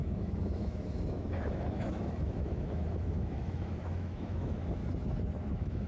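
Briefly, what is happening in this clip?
Tata Hitachi Zaxis 220 excavator's diesel engine running steadily under load while the bucket digs into stony earth.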